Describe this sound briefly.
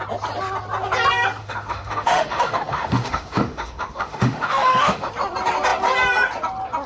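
A flock of domestic chickens, hens and roosters together, clucking and calling continuously, with several louder calls standing out.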